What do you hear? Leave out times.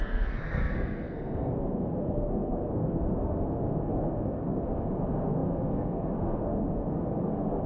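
Loud, continuous rush and splash of whitewater rapids around a kayak, heard close from the boat as waves break over the bow.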